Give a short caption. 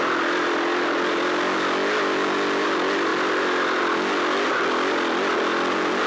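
Dirt bike engine running continuously under load as the bike is ridden along a rough dirt trail, heard close up from the bike itself.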